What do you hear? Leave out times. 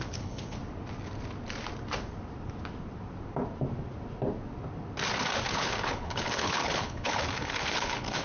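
Thin white paper rustling and crinkling as hands wrap and fold it.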